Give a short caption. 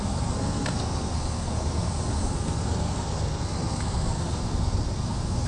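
Pickup truck's engine and tyres heard from inside the cab as it rolls along the road: a steady low drone.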